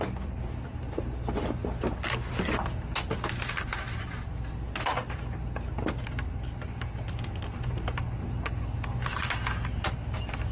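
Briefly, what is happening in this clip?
Irregular plastic clicks and knocks from a black plastic housing and a cable being handled and threaded through it, over a steady low hum.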